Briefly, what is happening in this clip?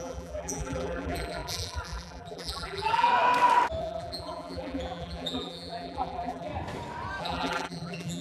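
Basketball bouncing on an indoor court during a game, with players and spectators calling out. The sound echoes in the large hall.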